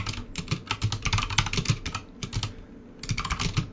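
Fast typing on a computer keyboard: a rapid run of key clicks for about two seconds, a pause of about a second, then another run of clicks near the end.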